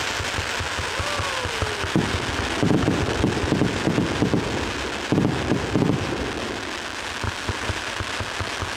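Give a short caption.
A 1088-shot consumer fireworks cake firing without a break: a dense stream of shots launching and bursting over a continuous hiss.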